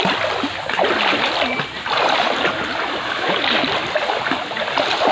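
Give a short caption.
Several people wading through a shallow creek, their feet splashing and sloshing in the water with each step in an irregular rhythm.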